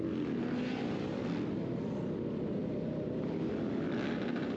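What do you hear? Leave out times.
Motorcycle engine running under way, its pitch climbing again and again as it accelerates, over a dense steady rumble.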